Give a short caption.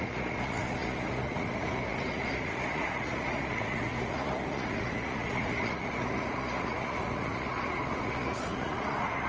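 Joetsu Shinkansen train running at speed on an elevated viaduct, heard inside the passenger cabin: a loud, steady rumble and rush with a steady high whine and a few faint clicks.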